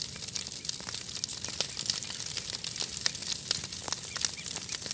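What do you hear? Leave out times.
Fire burning through dry grass and brush: a dense, steady crackling of burning vegetation with sharper pops scattered through it.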